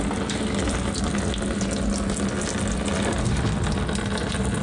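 Engine coolant draining from a BMW E36 M3's radiator in a steady stream, splashing into a plastic drain pan, with little drips and spatters over a steady low hum.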